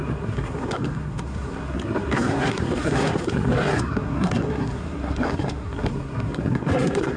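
Waves washing up a shingle beach, with the pebbles clattering and rattling in the surf, and wind on the microphone. Two louder surges of rushing water come about three seconds in and again about six and a half seconds in.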